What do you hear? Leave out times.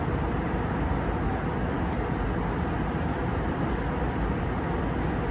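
Steady cabin noise of an Airbus A320neo in flight: a low, even rush of airflow and engine hum heard inside the cabin.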